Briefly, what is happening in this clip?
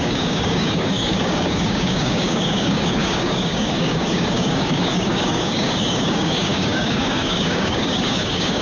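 Wheels of a single-seat toboggan cart running along its track.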